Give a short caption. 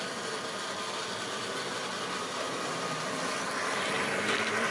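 Model railway goods train running round the layout, its motor whining steadily under the running noise of the wagons on the track. It fades as the train moves to the far side.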